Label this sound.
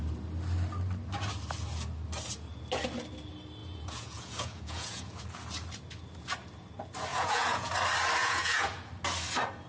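putty knife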